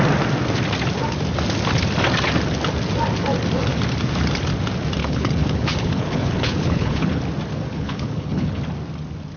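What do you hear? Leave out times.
A van burning in a petrol fire.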